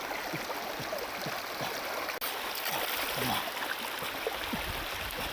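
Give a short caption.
Shallow river water rushing over stones, with splashing and sloshing as a pig's head is washed by hand in the current.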